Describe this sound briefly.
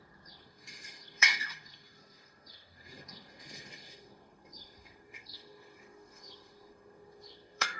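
Glass globe of an old outdoor wall lamp being screwed back onto its metal threaded fitting.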